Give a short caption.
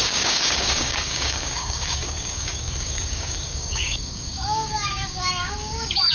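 Bursts of rustling banana leaves as the banana plant is worked.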